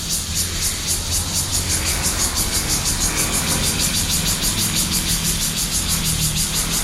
美崙海濱公園, Hualien City - In the roadside park
In the roadside park, Cicadas sound, Traffic Sound
Binaural recordings
Hualien County, Taiwan, 27 August 2014, 18:24